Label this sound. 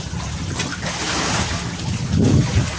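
water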